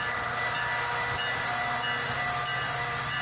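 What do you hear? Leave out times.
A Metra diesel-hauled commuter train passing a grade crossing.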